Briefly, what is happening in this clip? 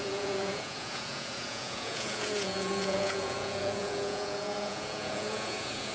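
Vacmaster upright vacuum cleaner running over thick carpet, its motor hum steady with brief dips in pitch as it is pushed back and forth. A few sharp clicks of mess-test debris are sucked up.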